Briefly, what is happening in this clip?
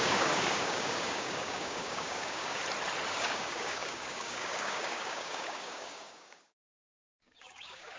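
Ocean surf washing onto a beach in one slow swell that fades out. After a brief silence, birds chirp over gently lapping lake water. After another brief silence, a small waterfall pours steadily while a bird repeats a short high trill.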